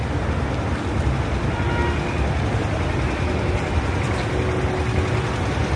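Street traffic: several cars idling and creeping past at close range, a steady low rumble of engines and tyres. A faint steady hum joins in about a third of the way through.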